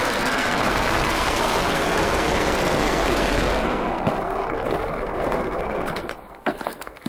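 A loud, dense crackling roar whose high end falls away about three and a half seconds in, followed by scattered sharp cracks near the end.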